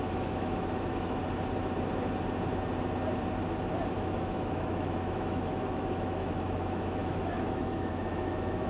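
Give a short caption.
Steady machine hum from the C-RAM gun mount, not firing.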